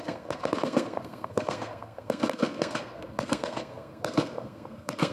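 Aerial fireworks going off, an uneven run of sharp bangs, some in quick clusters of several a second, thinning out toward the end.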